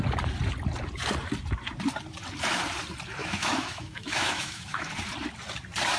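Shallow muddy water splashing and sloshing as it is stirred by feet and hands, in short splashes about once a second.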